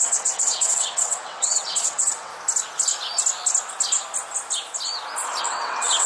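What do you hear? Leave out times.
Small songbirds chirping busily, a steady run of short, high chirps and twitters.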